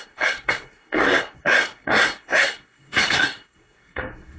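A kitchen utensil scraping against a dish or chopping board in quick rhythmic strokes, about two a second, with the longest stroke near the end before it stops.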